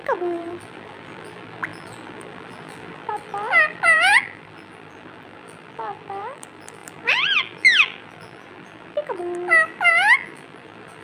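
Pet green parakeet calling in about five short bursts of sweeping, rising and falling, speech-like notes.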